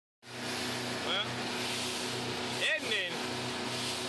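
Powerboat's engine running steadily at cruising speed, with loud wind and water rush over the hull heard from the helm. It starts about half a second in, and a person's voice is heard briefly twice.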